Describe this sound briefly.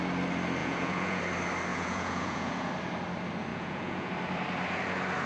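Four-car Class 158 Express Sprinter diesel multiple unit pulling out and accelerating past, its underfloor diesel engines running under power.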